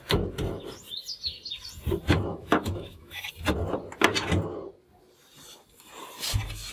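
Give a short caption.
Top cover of a Whirlpool front-loading washing machine being slid back and lifted off: a series of scrapes, knocks and rattles of the panel.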